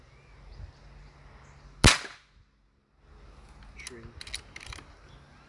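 Air rifle firing a single shot about one and a half seconds in, one sharp crack, followed a couple of seconds later by a few quick clicks.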